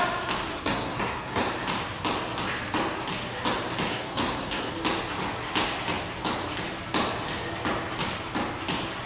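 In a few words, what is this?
footsteps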